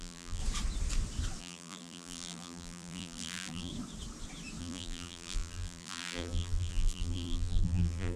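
Farmyard ambience: chickens clucking and small birds chirping, with a low rumble of wind on the microphone near the start and end. A brief rasping noise comes about six seconds in.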